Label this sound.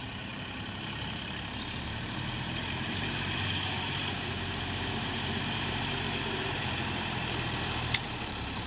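tractor engine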